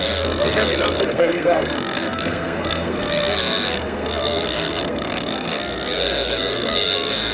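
Fishing reel ratcheting steadily, the clicker of a trolling reel as a hooked fish pulls on the bent rod in its holder, over the low hum of the boat's engine.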